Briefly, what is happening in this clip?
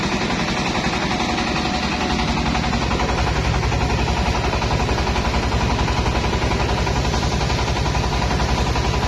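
Truck-mounted rice mill running steadily under load, a Daichi N70 rice polisher working with a Yanmar HW60 husker as grain passes through. The sound is a loud, continuous mechanical clatter with a steady hum.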